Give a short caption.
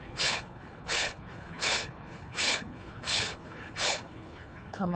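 Breath of fire (kapalabhati-style yogic breathing).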